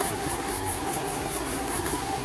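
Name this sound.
pencil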